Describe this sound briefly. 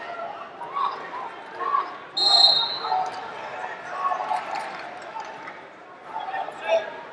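Echoing ambience of a large sports hall: indistinct voices and chatter from around the arena, with about five short, high-pitched chirps scattered through it and occasional light knocks.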